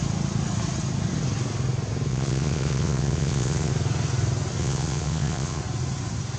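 A steady low motor drone, like an engine running nearby, over a constant background hiss.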